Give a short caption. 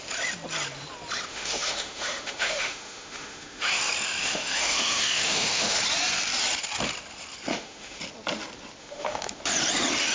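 Electric radio-controlled monster truck driving hard over dirt and dry leaves.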